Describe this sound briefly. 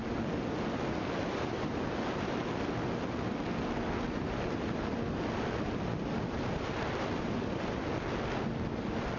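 Wind rushing over the onboard camera's microphone of a fixed-wing FPV model plane in flight, with the steady hum of its electric motor and propeller fading in and out.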